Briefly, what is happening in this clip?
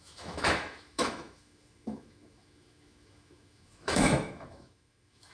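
Kitchen clatter from someone rummaging at the counters and cabinets.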